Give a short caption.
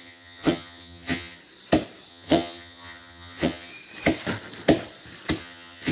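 Steady high-pitched drone of rainforest insects, a cricket-like chorus.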